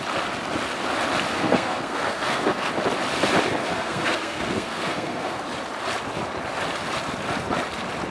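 Blue Mud Steam Vent hissing steadily as steam rushes out of a hole in the ground, with irregular short crackles through the hiss.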